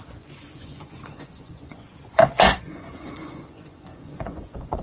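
Stamping supplies handled on a craft desk: two sharp knocks about a quarter-second apart, about two and a half seconds in, then a few faint clicks near the end.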